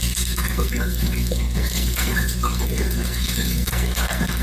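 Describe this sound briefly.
Scattered light clicks and knocks of a knife and small pearl onions on a plastic cutting board.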